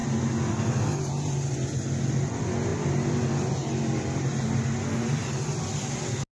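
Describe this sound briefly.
A field of dirt late model race cars running laps together, their V8 engines loud and steady as they circle the track.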